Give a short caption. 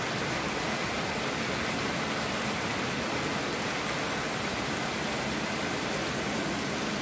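Steady, loud rain falling.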